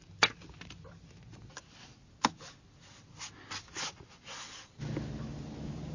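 Scattered sharp clicks and knocks, two loud ones about half a second and two seconds in, with softer rustling between them; a steady low hum starts about four and a half seconds in and cuts off suddenly near the end.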